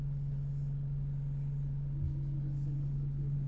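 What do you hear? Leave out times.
Bus engine running with a steady low hum, heard from inside the passenger cabin.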